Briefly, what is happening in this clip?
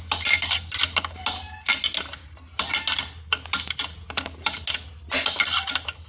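Quick, irregular metal clicks and taps of a combination spanner working a nut on an engine-mount bracket, coming in rapid clusters.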